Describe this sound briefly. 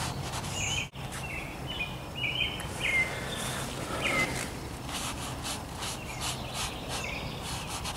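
Small birds chirping in short, repeated calls, with bursts of faint scratchy rustling and a low steady background hum.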